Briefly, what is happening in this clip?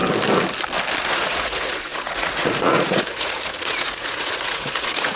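Plastic instant-noodle packets crinkling and rustling continuously as several people open them and pull out the noodle blocks and seasoning sachets.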